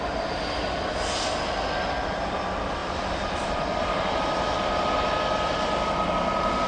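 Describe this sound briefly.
GBRf Class 66 diesel-electric locomotive, with its two-stroke V12 engine, running slowly as it hauls a freight train, wagon wheels rumbling on the rails.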